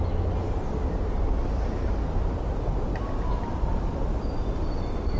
Morasko nature reserve, northerneast part - panned woodpeckers
two woodpekcer sitting very high, rapidly knocking their beaks against the tree trunk by turns.
Poznań, Poland